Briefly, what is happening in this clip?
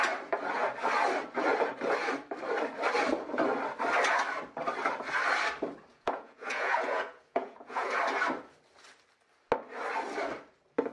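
Small hand plane shaving a wooden board: rapid, repeated strokes, each a dry rasping hiss of the blade taking a shaving.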